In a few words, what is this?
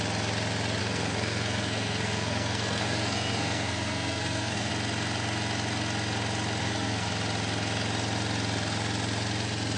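motorcycle engine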